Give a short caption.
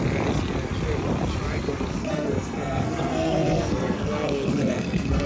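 Small mini bike engines running, with people talking.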